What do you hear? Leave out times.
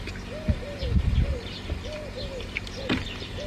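A dove cooing over and over in soft paired notes.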